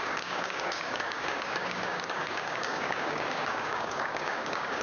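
A roomful of people applauding: many hands clapping steadily together.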